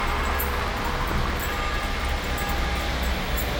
"Round Noon bells on September 8th, Tuesday in the time of COVID19" Soundwalk
Chapter CXXX of Ascolto il tuo cuore, città. I listen to your heart, city
Tuesday, September 8st, 2020, San Salvario district Turin, walking to Corso Vittorio Emanuele II and back, five months and twenty-nine days after the first soundwalk (March 10th) during the night of closure by the law of all the public places due to the epidemic of COVID19.
Start at 11:51 a.m. end at 00:17 p.m. duration of recording 25’46”
The entire path is associated with a synchronized GPS track recorded in the (kmz, kml, gpx) files downloadable here: